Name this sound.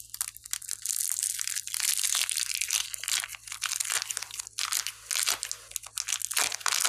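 plastic wrapper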